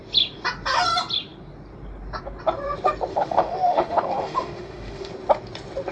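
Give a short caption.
Chickens clucking.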